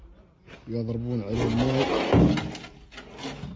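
A man's voice speaking for about a second and a half, followed about halfway through by one short, sharp knock.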